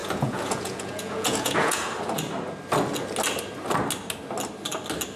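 Tecball foosball table in play: irregular sharp clacks of the ball, rods and plastic figures knocking, a few of them much louder, over a steady background murmur.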